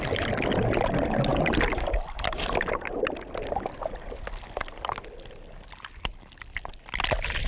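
Churning water and bubbles heard from underwater just after a jumper plunges into the sea: a dense, muffled rush crackling with bubble clicks that fades over several seconds, then a louder burst of rushing water near the end.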